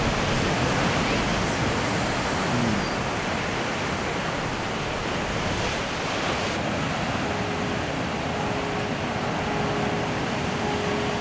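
Sea surf washing onto a rocky shore: a steady, even rush of breaking waves.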